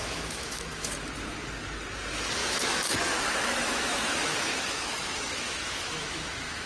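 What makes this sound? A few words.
traffic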